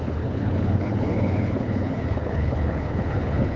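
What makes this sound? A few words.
motorcycle engine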